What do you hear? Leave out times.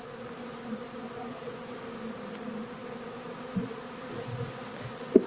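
Honeybees from an open hive buzzing in a steady hum.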